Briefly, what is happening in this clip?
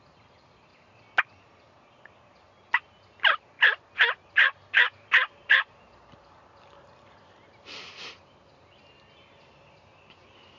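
Wild turkeys calling over a quiet woodland background.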